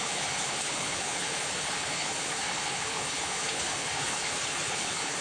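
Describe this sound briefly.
Log band sawmill running steadily, its blade ripping lengthwise through a trembesi (rain tree) log over the drone of the mill's engine.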